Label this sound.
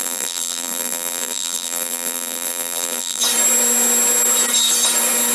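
table saw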